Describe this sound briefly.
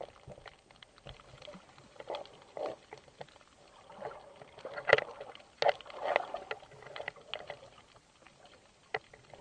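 Water sloshing and gurgling heard muffled underwater around the camera, coming in irregular surges.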